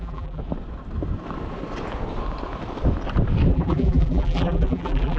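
Wind buffeting the microphone of a skier moving downhill, with skis scraping over snow; it grows louder about three seconds in.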